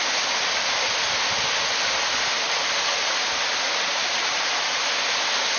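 Steady rush of running water in a koi pond water-change system, water pouring and splashing into the pools.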